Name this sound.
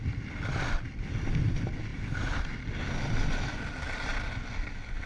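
skis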